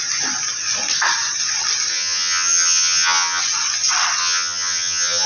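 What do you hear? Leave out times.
Marinated chicken pieces sizzling on an electric tabletop grill, a steady high hiss. Scattered light clicks of chopsticks against the wire rack and the steel bowl as pieces are set down.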